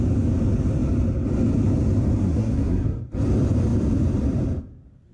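Hot-air balloon's propane burner firing loudly and steadily. It cuts out for a split second about three seconds in, fires again, then shuts off sharply near the end.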